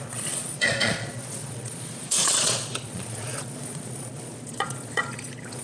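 A metal ladle and a stainless-steel saucepan clanking and scraping as the last of the onion soup is scooped out. The loudest clatter comes about two and a half seconds in, and two light clinks follow near the end.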